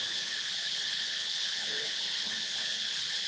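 Steady high-pitched drone of an insect chorus, even and unbroken.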